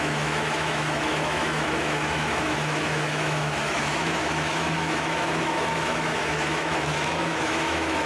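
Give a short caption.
Oliver 77 pulling tractor's engine running hard and steadily under load as it drags a weight-transfer pulling sled. A thin whine sits above the engine note and creeps slightly up in pitch.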